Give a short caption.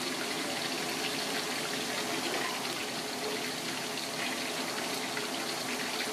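Whole flying fish deep-frying in a wok of hot oil: steady, vigorous sizzling and bubbling, with hot oil ladled and poured over the fish.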